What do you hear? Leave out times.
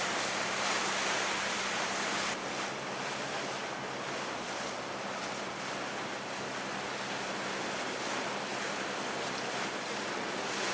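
Wind buffeting the microphone and water rushing past the hull of a moving river tour boat, over a steady low engine hum.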